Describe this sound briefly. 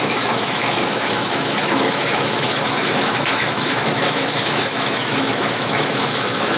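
Bathtub faucet running steadily, water pouring from the spout into a tub full of bubble-bath foam as a bath is drawn.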